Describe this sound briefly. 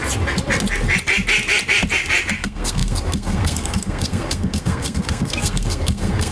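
Close-up eating sounds of a man eating curry and rice by hand: wet lip-smacking and sucking of food off the fingers, with many small clicks, and fingers gathering rice across a ceramic plate.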